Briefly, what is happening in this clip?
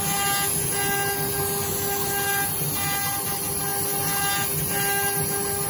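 CNC router spindle running at high speed, its small engraving bit carving a relief into a hardwood block: a steady whine over the cutting noise, the tone breaking in and out as the bit moves through the wood.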